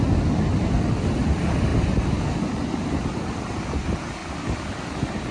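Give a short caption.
Ocean surf breaking and washing up a sandy beach.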